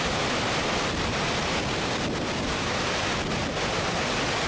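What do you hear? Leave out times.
Muddy floodwater pouring over a weir and rushing downstream: a loud, steady, unbroken rush of water.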